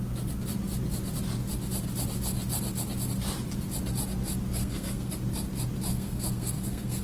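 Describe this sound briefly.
Faber-Castell Polychromos coloured pencil scratching across sketchbook paper in rapid short hatching strokes, pausing briefly now and then, over a steady low hum.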